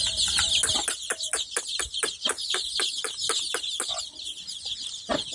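Young desi chicks peeping continuously in high chirps, with an adult hen clucking in a quick regular series of about four clucks a second that stops about three and a half seconds in.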